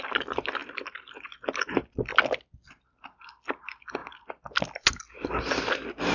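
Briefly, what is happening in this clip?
Close-miked biting and chewing of a whole steamed Korean zucchini (aehobak).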